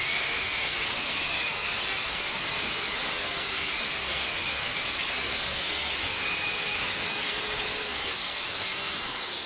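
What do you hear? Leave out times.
Corded electric drill running with its bit in a hole in a concrete wall.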